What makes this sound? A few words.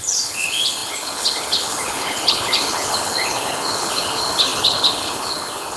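birds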